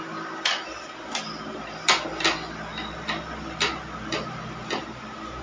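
Sharp little clicks of a screwdriver tip against the metal terminal screws of a window air conditioner's control switch as the wiring is undone, about eight irregular ticks over a steady low hum.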